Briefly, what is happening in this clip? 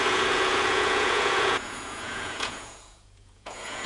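Electric hand mixer running, its beaters whipping cream in a plastic jug with a splash-guard lid.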